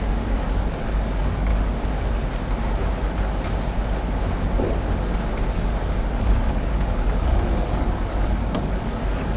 from/behind window, Mladinska, Maribor, Slovenia - light rain, pouring sounds of radio and nearby gym
25 April 2014, ~21:00